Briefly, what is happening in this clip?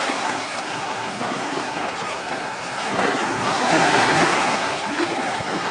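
Small waves washing onto a shallow beach.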